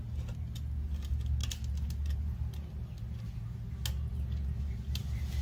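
Scattered light clicks and taps of hard plastic and wire as a PVC pipe is worked into the plastic hub of a fan's wire guard, over a steady low hum.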